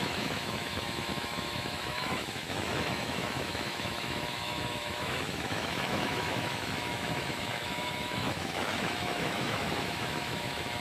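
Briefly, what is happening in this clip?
Two-stroke Stihl chainsaw running at high revs under load as it rip-cuts lengthwise through a log. Its engine note holds steady.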